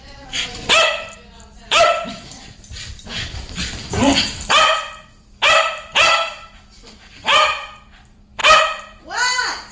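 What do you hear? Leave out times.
American Eskimo dog barking repeatedly in excitement after a bath.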